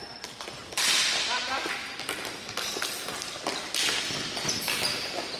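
Ball hockey play: a run of sharp cracks from sticks slapping the ball and the ball hitting the boards, the loudest about a second in, with faint players' voices under it.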